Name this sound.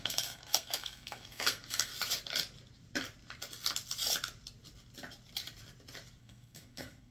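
packaging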